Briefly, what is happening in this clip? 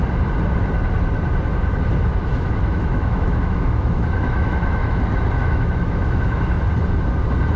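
Kintetsu 7000-series electric train running at speed, heard from the driver's cab: a steady rumble of wheels on rail with a faint steady high hum.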